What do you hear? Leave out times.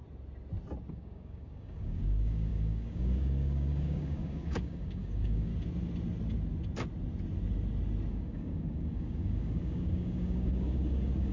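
Car driving on a town street, heard from inside.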